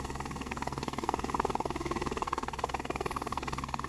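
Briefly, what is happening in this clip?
Firefighting helicopter's rotor and turbine engine running steadily and loudly as it hovers low over a river to fill its underslung water bucket.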